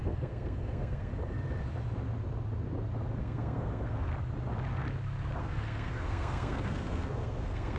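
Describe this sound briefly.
Motorcycle riding at speed, with wind buffeting the microphone over the engine running steadily underneath.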